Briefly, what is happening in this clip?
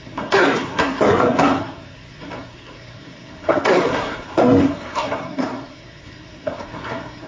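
Homemade foam-core ball-tossing machines clattering as their rubber-band-powered plastic-spoon launchers snap and parts knock together.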